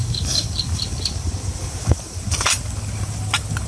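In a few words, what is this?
insect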